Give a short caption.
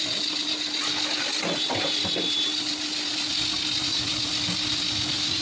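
A steady machine hum, one low held pitch with a high thin whine above it, and a few light knocks and clicks on top.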